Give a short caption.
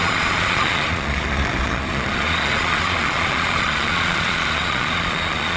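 Sea-Doo GTI SE personal watercraft under way, its engine and jet drive running steadily.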